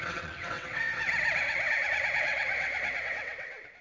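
A woman singing a long held high note into a microphone with a fast, wide wavering, over instrumental accompaniment; the note comes in about a second in and fades out near the end.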